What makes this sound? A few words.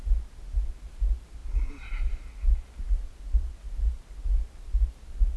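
footsteps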